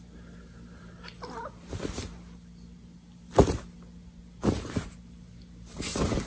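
Bedcovers rustling in short bursts with soft thumps as a cat scrabbles and pounces under a quilted coverlet, about five times, the loudest about three seconds in.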